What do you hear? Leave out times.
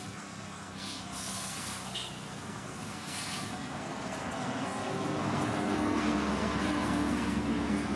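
Water splashed by hand onto a hot forged axe blade held in tongs, sizzling and spitting in short hissing bursts as each splash hits the steel: the edge being quenched by hand.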